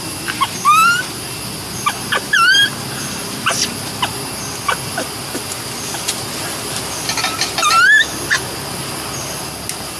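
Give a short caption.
A baby monkey crying.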